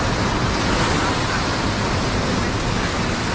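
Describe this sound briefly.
Ocean surf washing and surging over a sandstone rock platform, a steady rush of water, with wind buffeting the microphone.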